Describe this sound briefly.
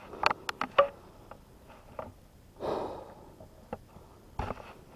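Mountain bike rolling over a dirt and gravel trail: irregular clicks and knocks as the bike rattles over bumps, with a few short scuffing swells over a low steady rolling noise.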